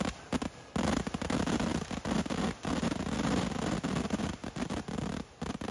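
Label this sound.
fireworks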